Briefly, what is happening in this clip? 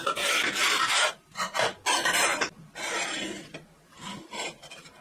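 3D-printed plastic fixtures and a steel square tube being handled on a steel welding table: scraping and rubbing, with scattered knocks.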